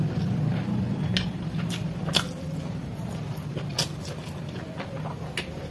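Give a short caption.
Close-miked eating sounds: wet chewing and sharp mouth clicks and smacks as mouthfuls of chicken biryani are eaten by hand, over a low steady hum.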